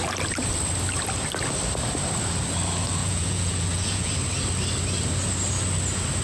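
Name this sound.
creek water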